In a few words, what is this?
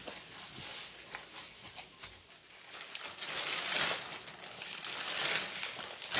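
plastic bag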